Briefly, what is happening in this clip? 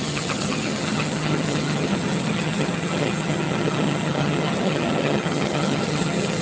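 LNER A4 Pacific steam locomotive 60019 'Bittern' running past with its train of coaches.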